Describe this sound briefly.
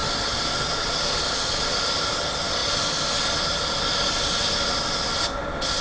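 Suction-feed air spray gun hissing steadily as it sprays paint onto a car bumper, over a steady background hum.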